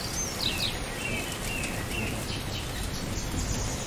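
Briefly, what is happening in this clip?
Several birds chirping and singing over a steady rushing background noise, like a garden nature ambience.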